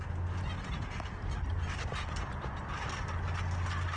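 Trampoline springs and mat creaking as two wrestlers shift their weight in a headlock, with a few scattered sharp clicks over a steady low hum.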